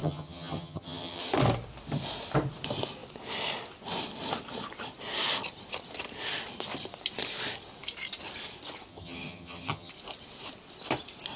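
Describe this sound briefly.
A stream of running water pouring and splashing over raw meat as it is rinsed by hand.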